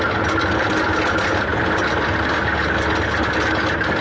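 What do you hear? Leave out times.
Roller coaster lift-hill chain hauling the car up the slope.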